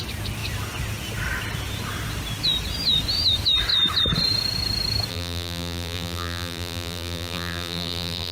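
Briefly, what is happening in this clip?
Wild songbirds singing, faint.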